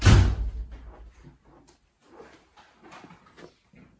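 Sliding glass patio door rolled open: a loud rush with a low rumble about a quarter second in, fading within a second. Faint light knocks follow.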